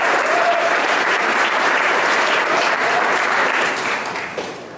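Audience applauding, dying away over the last second or so.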